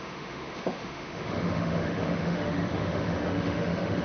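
A low, steady mechanical hum that grows louder about one and a half seconds in, with a faint knock just before.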